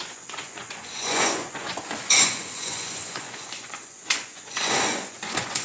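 Packing dried soybeans by hand: a clear plastic tub and woven plastic sacks of beans being handled, with rustling swells as the beans and sacks shift and two sharp plastic knocks.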